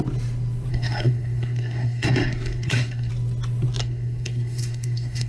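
Trading cards and rigid plastic card holders being handled and shuffled by hand: light scrapes and rustles with small plastic clicks, the sharpest click about two and a half seconds in, over a steady low hum.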